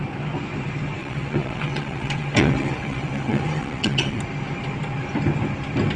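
SANY SCC550A crawler crane's diesel engine running under load as the crane crawls up the ramps onto a lowboy trailer, with a few clanks from the steel tracks, the loudest about two and a half seconds in.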